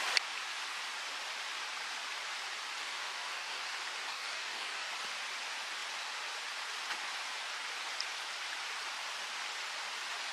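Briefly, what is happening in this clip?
Steady rushing outdoor noise.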